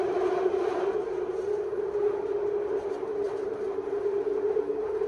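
Interior running noise of a London Underground Central line 1992 Stock train under way: a steady loud hum over the rumble of wheels on rails.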